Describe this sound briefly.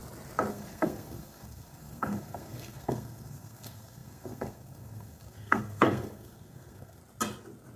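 Eggs and noodles sizzling quietly in a non-stick frying pan, with a metal slotted spatula tapping and scraping against the pan in irregular clicks.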